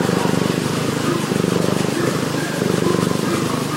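Tabby cat purring faintly and close up, the purr swelling and fading with each breath about every second and a half.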